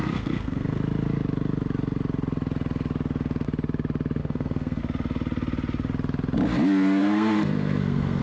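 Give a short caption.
Dirt bike engine under way.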